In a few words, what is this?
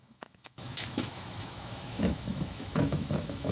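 rooster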